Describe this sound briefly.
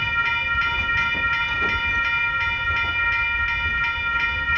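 Grade-crossing warning bell ringing steadily and rapidly, over the low rumble of freight cars rolling past on the rails.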